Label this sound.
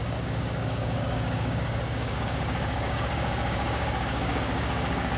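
locomotive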